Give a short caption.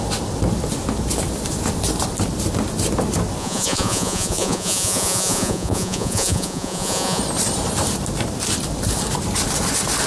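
A sheet of A4 paper being folded and creased by hand: irregular rustles and crisp crinkles as it is bent and pressed flat, with soft scrapes of fingers and paper on the table.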